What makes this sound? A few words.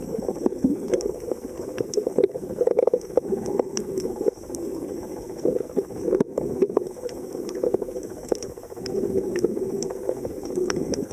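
underwater ambience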